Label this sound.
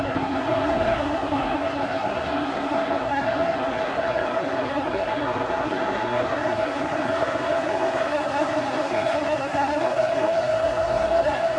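milling machine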